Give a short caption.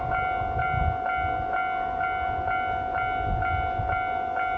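A level-crossing warning bell ringing in a steady, even pulse while a Moka Railway diesel railcar approaches on the single track.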